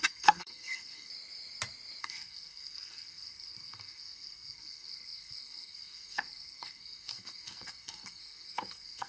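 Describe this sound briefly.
Cleaver chopping on a wooden cutting board: scattered single chops.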